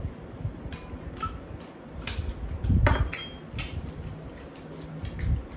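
Spoons and chopsticks clicking against ceramic bowls and a pan at a meal, with scattered eating sounds and a few soft low thumps, the loudest about three seconds in.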